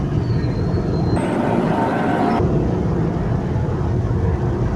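Steady rumble of road traffic from passing vehicles, low and continuous.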